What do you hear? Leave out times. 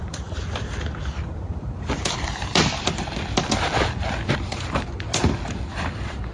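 Scattered knocks and clicks.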